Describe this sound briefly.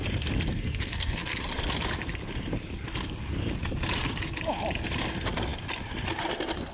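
Mountain bike tyres and frame rattling over rough dirt singletrack, with frequent knocks, under steady wind buffeting on the action camera's microphone.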